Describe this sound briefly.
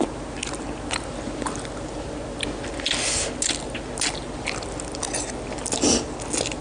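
Close-miked eating of instant noodles: wet mouth clicks and chewing, with several short slurps as strands are sucked in off a fork.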